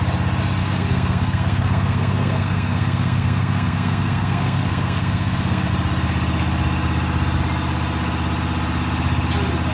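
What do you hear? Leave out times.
Steady low mechanical hum of a running motor, constant in pitch, with a few faint ticks.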